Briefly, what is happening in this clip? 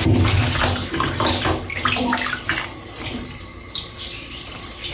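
Water splashing and sloshing in a bathtub as an Asian small-clawed otter swims and paws at it: irregular splashes.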